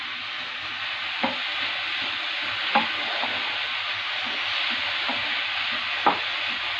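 Grated bottle gourd sizzling as it fries in ghee in a frying pan, stirred with a wooden spatula that knocks against the pan three times.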